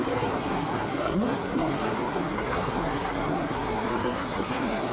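River water of the Tone River's main stem rushing steadily, with a brief short sound about one and a half seconds in.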